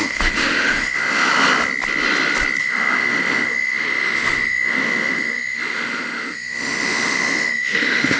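Night-time insect chorus: a steady high-pitched whine held throughout, over a hissing buzz that pulses about twice a second.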